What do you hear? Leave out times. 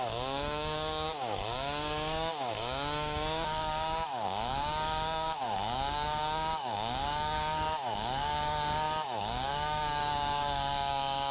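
Two-stroke chainsaw ripping a timber log lengthwise.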